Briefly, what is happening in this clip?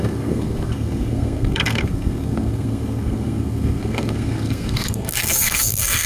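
Small clicks and handling noises of fishing gear over a steady low hum.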